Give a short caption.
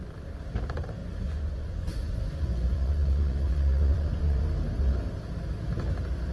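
Scania N94UD double-decker bus on the move.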